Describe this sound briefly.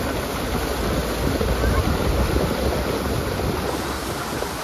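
Jeep driving through a shallow stream over a stony riverbed: steady splashing as the tyres throw up spray, with wind buffeting the microphone.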